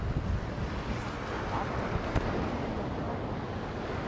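Wind buffeting the microphone over the wash of sea water, with a few sharp clicks, the loudest a little over two seconds in.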